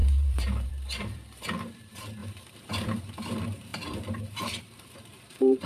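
Metal spatula stirring and scraping fried rice around an aluminium wok, in irregular strokes about two or three a second, over a faint frying sizzle.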